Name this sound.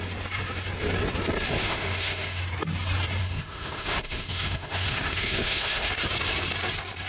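handling noise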